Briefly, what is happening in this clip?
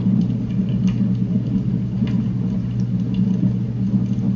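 Steady low droning hum from an added ambient background sound, with a few sharp clicks and taps from a metal Fisher AG7 Space Pen being handled.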